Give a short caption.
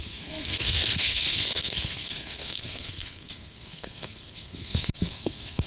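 Footsteps rustling and crunching through dry fallen leaves, an irregular run of crackles and scuffs.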